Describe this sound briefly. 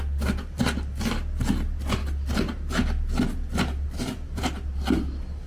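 Large kitchen knife chopping onion on a round wooden cutting board.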